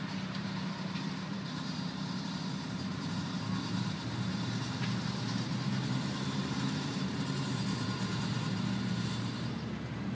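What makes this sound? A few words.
vehicle engine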